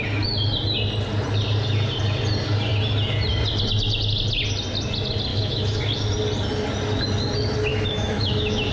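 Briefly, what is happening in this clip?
Woodland birds singing.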